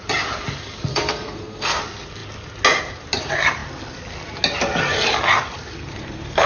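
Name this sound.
stirring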